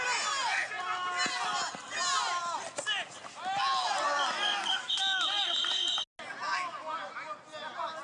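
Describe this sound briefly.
Players and onlookers at a flag football game shouting over one another during a play.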